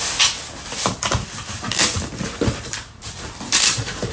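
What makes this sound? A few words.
plastic wrapping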